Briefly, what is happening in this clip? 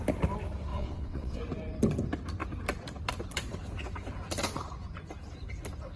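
Ball hockey in play on a plastic-tile rink: scattered sharp clacks of sticks and ball striking the surface and each other, over a steady low rumble, with faint voices.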